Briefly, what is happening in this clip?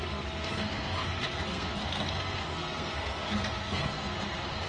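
Prusa MK3S-type 3D printer (Caribou/Zaribo build) printing under Klipper firmware: a steady whir of its stepper motors and fans, with a few faint clicks. The printer is running untuned, with no input shaping set up yet.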